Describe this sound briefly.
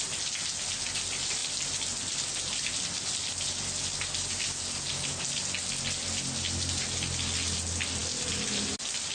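Steady rain falling on tiles: a continuous hiss made of many fine drop patters.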